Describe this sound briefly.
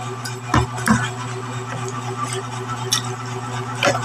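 Eating sounds from a man eating rice and noodles by hand from a plate: a few scattered sharp clicks and taps.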